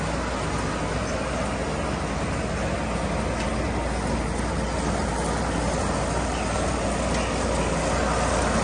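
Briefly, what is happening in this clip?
A tractor and an Oxbo BH100 bean harvester hitched to it run steadily, giving a continuous loud machinery noise over a low hum.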